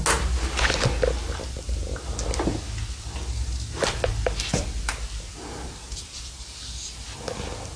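A sharp tap right at the start, then scattered light clicks and taps that thin out after about five seconds, over a faint low hum.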